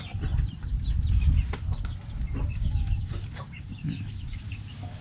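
Chickens clucking, many short calls a second, over a steady low rumble.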